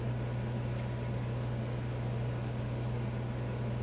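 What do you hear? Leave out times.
A steady, loud low hum of running shop equipment.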